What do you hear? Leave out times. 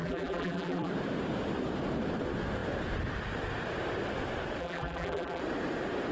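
Ocean swell breaking and washing over a rock ledge, a steady rush of white water, with wind rumbling on the microphone.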